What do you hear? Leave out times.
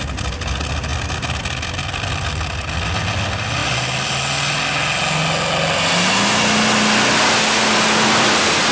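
Modified pulling tractor powered by an aircraft radial engine.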